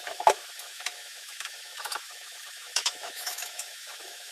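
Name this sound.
kitchen utensils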